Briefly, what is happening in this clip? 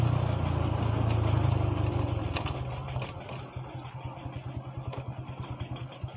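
Motorcycle engine running while the bike is ridden over a rough dirt road.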